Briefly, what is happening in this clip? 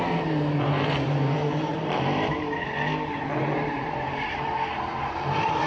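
A car doing donuts: the engine revs up and down over and over while the tyres squeal.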